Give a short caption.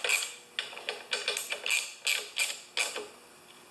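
Small hand ratchet with a 10 mm socket clicking in short runs as it turns a bolt on a lawnmower engine's carburetor and air-filter housing.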